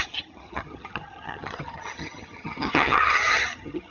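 Grapplers breathing hard and straining as they wrestle, with short knocks and rubs of bodies on the tatami mats. A long, hissing breath comes about three seconds in.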